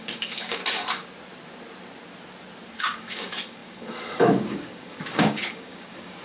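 Light clicks and taps of small toiletry containers being handled, with two duller knocks about four and a half and five and a half seconds in as items are set down on a wooden shelf.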